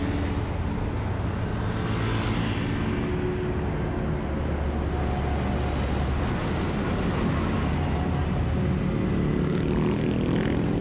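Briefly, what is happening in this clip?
Highway traffic: a steady low rumble and engine drone of motor vehicles on the road.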